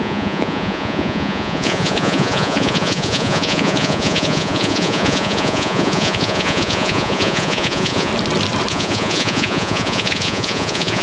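Steady rain falling on wet pavement. About two seconds in it turns louder and crisper, a dense spatter of close drops.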